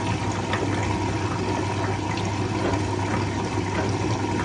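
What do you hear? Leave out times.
Front-loading washing machine in its wash cycle, the drum tumbling wet clothes so the water sloshes over a steady low hum.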